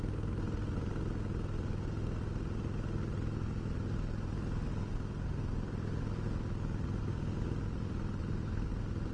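1988 Harley-Davidson Heritage Softail's 1340 cc Evolution V-twin running steadily while riding along at an even speed.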